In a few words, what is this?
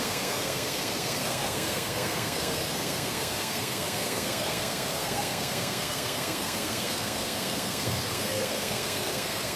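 waterfall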